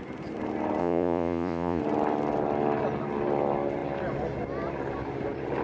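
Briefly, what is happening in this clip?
A propeller-driven light aircraft flies past with its piston engine droning steadily.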